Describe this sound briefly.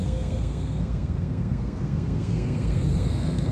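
Go-karts lapping an indoor track: a steady low rumble throughout.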